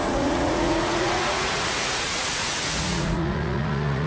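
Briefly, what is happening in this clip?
Twin-turbocharged 5.2-litre V8 of a 2020 Shelby GT500 at full throttle on a chassis dyno.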